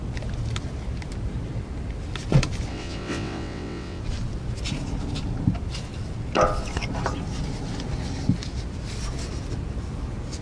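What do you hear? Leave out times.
Ignition coil packs being unplugged and lifted out of a small three-cylinder engine: faint plastic clicks and rattles of connectors and coil bodies.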